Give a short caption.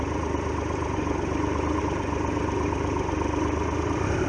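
Triumph Tiger Explorer XRx's 1215 cc three-cylinder engine running while under way, with steady wind rush.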